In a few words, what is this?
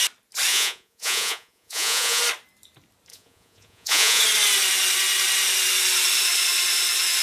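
cordless drill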